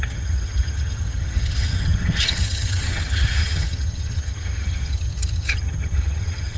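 Small boat moving across open sea: water hissing and splashing along the hull, swelling for a couple of seconds, over a steady low rumble of wind on the microphone, with a few sharp clicks or knocks.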